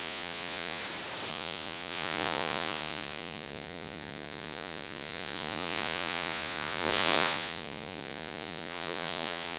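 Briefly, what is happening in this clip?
Ocean surf.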